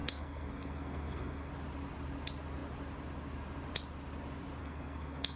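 Fine-bladed bonsai bud-trimming scissors snipping new shoots off a sekka hinoki cypress: four sharp snips, a second or two apart.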